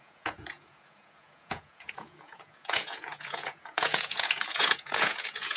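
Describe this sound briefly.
Handling and opening a small paperboard supplement box by hand: scattered clicks and taps.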